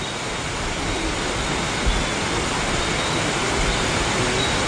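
Steady, even rushing noise that grows slowly louder.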